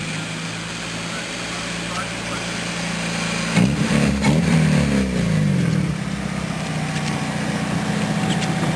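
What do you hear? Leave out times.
Ford Sierra's engine running and revving as the car drives through deep snow.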